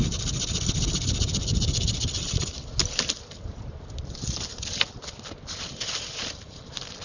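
Footsteps crunching through crusty snow and dry leaves, a dense rustle at first, then scattered single crunches.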